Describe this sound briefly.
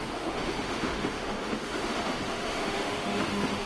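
Freight train passing through without stopping: a loud, unbroken run of wagon wheels rumbling and clattering over the rails, with a few faint steady tones in it.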